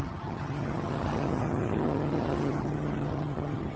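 A motor vehicle passing on the road, its engine noise swelling to a peak about halfway through and then fading, over a steady low rumble of traffic and wind.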